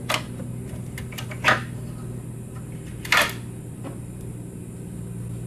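Several short, sharp plastic clicks and knocks, a few seconds apart, as sensor connectors are unclipped and the plastic upper intake of a 2003 Cadillac CTS engine is handled. The loudest knock comes about three seconds in, over a steady low hum.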